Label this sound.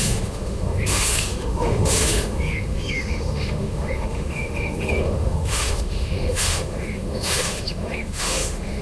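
cow milking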